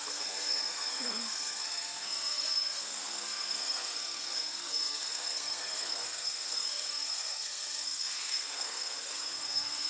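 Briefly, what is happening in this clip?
HK450 electric 450-size radio-controlled helicopter hovering: a steady high whine from its electric motor and drive gears over the whir of the main and tail rotors, holding an even pitch.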